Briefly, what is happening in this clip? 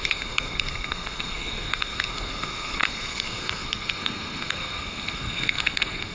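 Wind-driven rain pattering on a GoPro's waterproof housing: irregular sharp ticks over a steady muffled rush of wind and surf.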